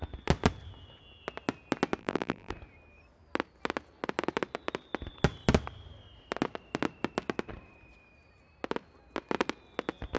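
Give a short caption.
Aerial fireworks shells bursting in rapid clusters of sharp bangs with a deep rumble, salvo after salvo, over repeated long whistling tones that slowly fall in pitch.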